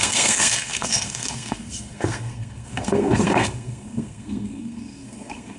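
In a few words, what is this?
plastic wrapping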